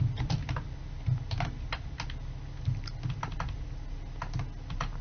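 Computer keyboard being typed on: irregular key clicks, a few a second, over a steady low hum.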